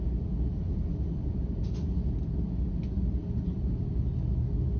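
Steady low rumble inside the cabin of an Airbus A330 airliner taxiing, from its engines and rolling wheels, with a faint click or two.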